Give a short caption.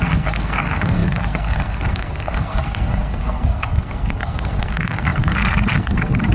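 Wind buffeting the microphone of a camera on a moving bicycle, with a steady stream of small clicks and rattles as the bike runs over brick paving.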